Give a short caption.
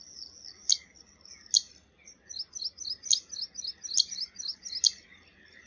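Zitting cisticola (Cisticola juncidis) calling.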